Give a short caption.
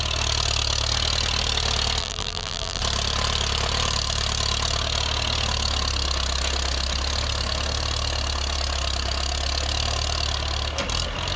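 Ford 6610 tractor's four-cylinder diesel engine running steadily.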